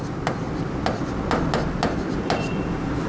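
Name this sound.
pen writing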